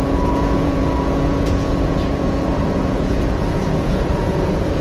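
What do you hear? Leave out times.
Volvo B7TL double-decker bus under way, heard from inside the saloon.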